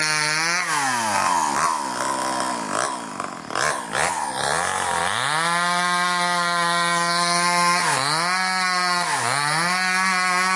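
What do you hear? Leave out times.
Stihl MS 180 two-stroke chainsaw running at high revs as it cuts into the trunk of a sengon tree, its pitch dipping again and again as the chain loads up in the wood.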